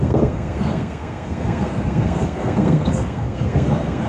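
Seoul Subway Line 2 electric train running at speed, heard from inside the car: a steady rolling rumble with recurring low swells from the wheels on the rails.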